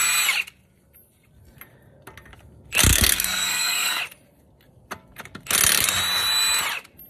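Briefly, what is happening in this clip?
Cordless impact wrench with a 19 mm socket taking wheel lug nuts off one at a time.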